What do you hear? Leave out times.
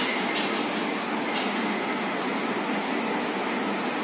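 Steady train running noise, thin and hissy with no deep bass, with faint clicks now and then.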